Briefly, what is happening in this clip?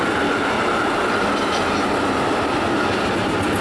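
Intermodal freight train passing close by at speed: a steady, loud rumble of container wagons' wheels running over the rails.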